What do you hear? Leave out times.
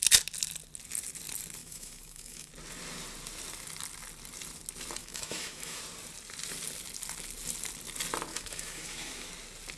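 Dry soap shavings crunching and crinkling as hands squeeze, scoop and rub through a heap of them.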